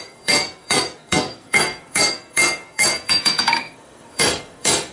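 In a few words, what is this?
hammer on anvil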